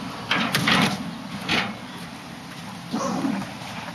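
An upright piano being shifted by movers on a truck's metal liftgate: three short bursts of scraping and creaking, about half a second in, near two seconds, and just past three seconds.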